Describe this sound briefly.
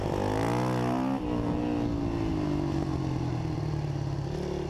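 Yamaha YZ450's single-cylinder four-stroke engine heard from onboard, revving up and dropping back over and over as the bike accelerates out of corners and slows into the next.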